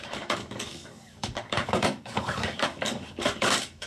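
Hard plastic clicking and clattering from an orange plastic Hungry Hippos hippo toy being handled: an irregular run of sharp clicks and knocks, the loudest a little before the end.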